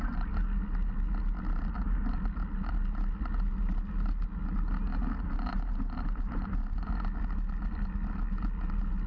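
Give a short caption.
Steady rush of riding wind buffeting a handlebar-mounted camera's microphone on a moving road bike, with a low rumble of tyres on the tarmac underneath.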